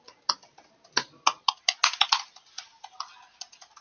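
Typing on a computer keyboard: irregular keystroke clicks, with a quick run of several keys about two seconds in and a few fainter ones after.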